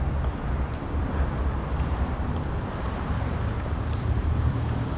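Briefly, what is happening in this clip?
Urban road traffic: a steady rumble of car engines and tyres passing close by.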